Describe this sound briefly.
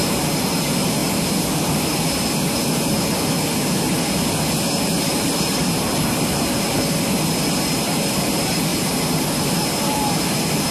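Jet engines running on an aircraft carrier flight deck: a steady loud noise with a constant high whine.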